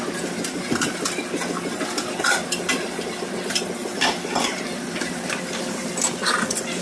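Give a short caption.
Metal spatula and utensils clinking and scraping on a steel flat-top griddle, over a steady low hum.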